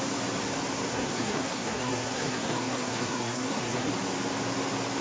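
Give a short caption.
Desktop PC's cooling fans running with a steady whir and a low, constant hum.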